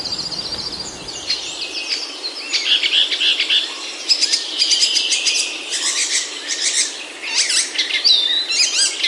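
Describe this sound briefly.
Several songbirds chirping and singing together, a dense chorus of quick high chirps, trills and whistles.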